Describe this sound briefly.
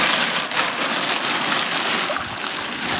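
Water pouring and splashing out of a large plastic bag into a pond as tilapia are released, with the bag's plastic crinkling.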